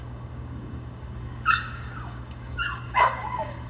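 A dog giving three short, high-pitched calls that drop in pitch: one about two seconds in and two close together near the end, the last the loudest.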